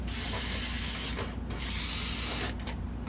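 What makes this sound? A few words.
airbrush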